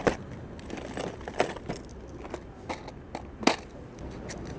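Irregular clicks and knocks close by, three of them sharper and louder than the rest, over a steady low rumble.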